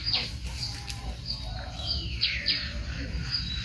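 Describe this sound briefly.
Small birds chirping, faint: many short high calls in quick runs, a few sliding downward, over a low background rumble.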